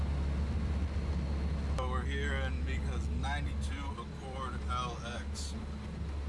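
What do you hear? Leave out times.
H23A four-cylinder engine of a Honda Accord running at steady revs, heard from inside the cabin as a steady low drone mixed with road noise.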